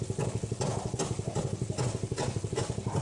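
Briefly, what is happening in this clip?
Knife chopping fresh coriander and parsley finely on a cutting board.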